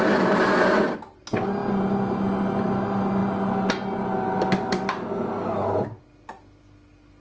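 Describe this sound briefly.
DeLonghi PrimaDonna Soul bean-to-cup machine working through a cappuccino.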